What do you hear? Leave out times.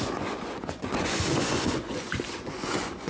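Cardboard box and styrofoam packaging being opened and handled: a steady run of rustles, scrapes and small knocks as flaps are pulled open and the inner packing is slid out.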